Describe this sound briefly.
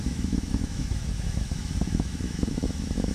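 Falcon 9 first stage's nine Merlin engines in flight.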